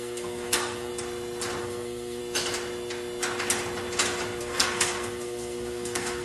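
Irregular small clicks and taps of metal on the aluminium door frame as a nut is worked onto a T-bolt behind the mounting bracket, coming faster near the end, over a steady electrical hum.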